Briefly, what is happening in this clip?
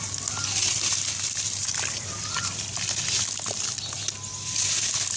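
Hands squeezing and stirring wet charcoal ash slurry in a plastic basin: squelching, sloshing and fizzing of the wet ash in repeated surges, with small crackles.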